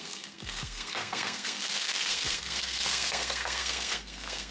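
Clear plastic wrapping crinkling and rustling as the film-wrapped parts of a wire dish rack are handled and pulled open, loudest around the middle, with a few light knocks near the start.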